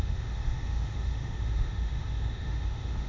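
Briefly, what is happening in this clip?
Steady low rumble of wind buffeting an outdoor microphone, rising and falling in strength without a break.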